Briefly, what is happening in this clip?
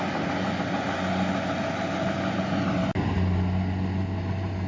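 Kubota DC-70 Plus combine harvester running steadily while cutting and threshing rice: a loud, steady engine hum over dense machinery noise.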